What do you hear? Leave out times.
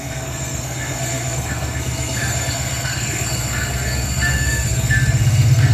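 Diesel locomotive passing at close range hauling a train of tank wagons.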